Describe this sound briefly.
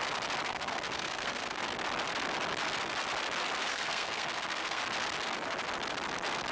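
Helicopter in flight heard from inside the cabin: a steady, even rush of engine, rotor and air noise with no change in level.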